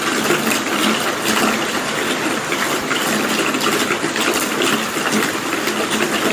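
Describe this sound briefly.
Steady rain falling, an even hiss with dense, fast patter of individual drops striking a surface.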